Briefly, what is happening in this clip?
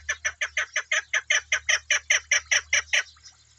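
Chukar partridge calling.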